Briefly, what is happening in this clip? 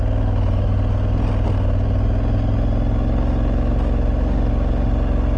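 Aprilia Tuareg 660's parallel-twin engine running steadily on the move.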